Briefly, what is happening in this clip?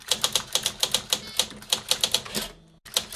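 Typewriter keys clacking in quick, uneven runs of strikes.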